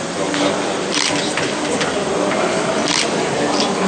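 Two camera shutter clicks, about a second in and again about two seconds later, as photos are taken of the award being presented. A low murmur of voices runs underneath.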